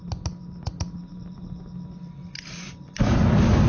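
A few sharp clicks, a short spray hiss, then a loud whoosh as a burst of aerosol spray paint is set alight into a flame, lasting about a second near the end.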